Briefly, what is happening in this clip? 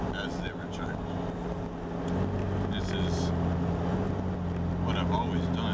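Engine and road drone of a 1998 Jeep Cherokee heard from inside the cabin while driving.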